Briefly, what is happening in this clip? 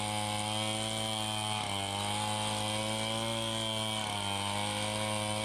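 Two-stroke chainsaw running at full throttle, ripping lengthwise along a log.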